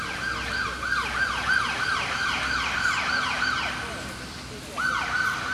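Emergency vehicle siren in a fast yelp, its pitch sweeping down over and over, about four or five times a second. The sweeps stop about four and a half seconds in, then one more sweep and a held tone near the end, over a low traffic rumble.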